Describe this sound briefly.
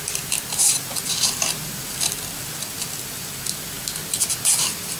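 Small craft scissors snipping around a stamped flower in card stock: faint, irregular short snips.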